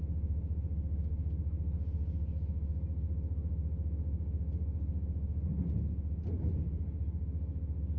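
Interior of a Class 170 Turbostar diesel multiple unit while running: a steady low drone from its underfloor MTU diesel engine, mixed with wheel-on-rail rumble. A few light clicks come through, and there is a brief louder rattle about six and a half seconds in.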